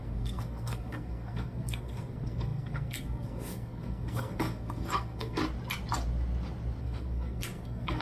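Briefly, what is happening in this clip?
A person chewing and biting food close to the microphone, with many short crisp crunches and mouth clicks throughout, over a low steady hum.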